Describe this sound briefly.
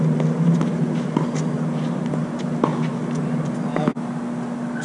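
Tennis ball hit by rackets and bouncing on a hard court during a rally.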